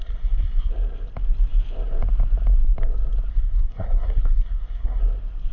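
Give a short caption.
Wind buffeting a helmet-mounted camera's microphone as a downhill mountain bike rolls fast down a dirt singletrack, with frequent sharp clicks and rattles from the bike over bumps.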